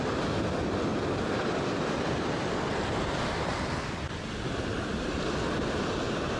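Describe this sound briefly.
Ocean surf breaking and washing up a sandy beach close by, a steady rushing wash that swells and eases in loudness as each wave comes in.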